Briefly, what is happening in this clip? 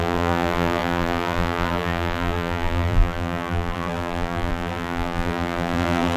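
Waves washing steadily onto a beach, with wind buffeting the microphone as a low rumble.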